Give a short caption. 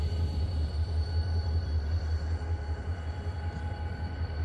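Renfe class 333 diesel locomotive running as it slowly hauls an Alvia S730 set past.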